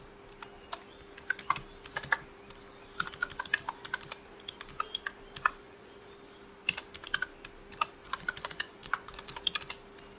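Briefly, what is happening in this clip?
Typing on a computer keyboard: irregular runs of key clicks with short pauses between them, over a faint steady hum.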